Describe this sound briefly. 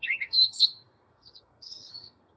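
Gray catbird singing: quick runs of varied short notes, no two alike.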